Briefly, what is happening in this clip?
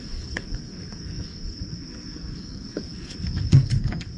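Steady high-pitched drone of insects singing.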